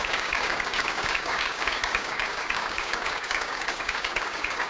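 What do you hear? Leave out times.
Audience applauding.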